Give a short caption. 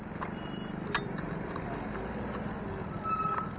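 Steady road and traffic noise heard from a moving bicycle, with sharp clicks and rattles from the bike over bumps.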